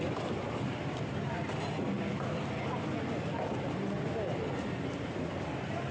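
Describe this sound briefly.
Fish scaler scraping the scales off a large fish in many quick, irregular strokes, over a background of people talking.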